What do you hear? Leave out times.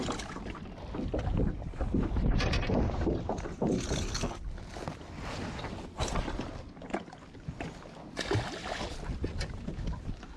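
A bass being landed and handled in an aluminum boat: irregular knocks and bumps against the hull, with wind noise on the microphone.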